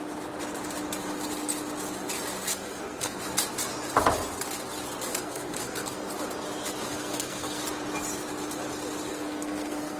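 Heavy-duty face lathe running with a steady hum as its cutting tool turns the face of a large rotor shaft, with scattered metallic clinks and ticks and a louder ringing clank about four seconds in.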